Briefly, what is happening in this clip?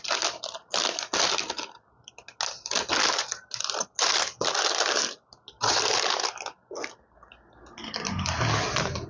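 Crinkling and rustling of plastic bags of wiring-harness adapter cables being rummaged through and lifted out of a cardboard box, in quick irregular bursts.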